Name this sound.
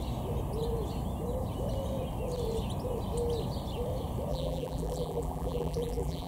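bird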